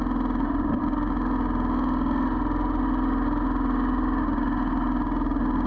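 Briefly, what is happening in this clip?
Kubota L3200 tractor's three-cylinder diesel engine running steadily while the front loader is worked.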